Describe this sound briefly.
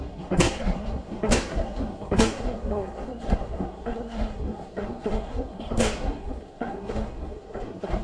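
1891 Andrews 3 horsepower single-cylinder oil engine, converted to run on paraffin, running at a slow, steady speed.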